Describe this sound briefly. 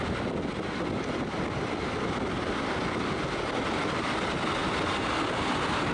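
Mercedes-Benz 190SL roadster on the move.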